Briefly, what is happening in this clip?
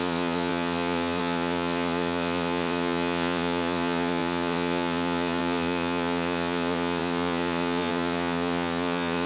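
Pressure washer spraying a high-pressure jet of water onto a soaked, soapy rug: a steady hiss of spray over the even hum of the washer's pump motor.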